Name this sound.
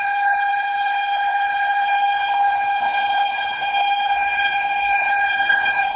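train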